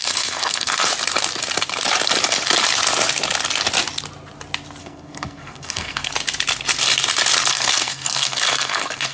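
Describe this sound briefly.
Foil trading-card pack wrappers crinkling and tearing as packs are opened, with cards being handled. The crackling is irregular and comes in spells.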